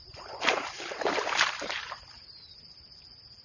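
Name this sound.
water splashing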